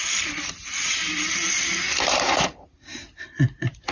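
A small electric LEGO train motor whirs steadily for about two seconds, then stops. Loud plastic clatter follows as the LEGO train parts are handled, then a few sharp clicks near the end.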